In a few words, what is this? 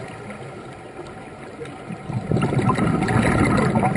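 scuba bubbles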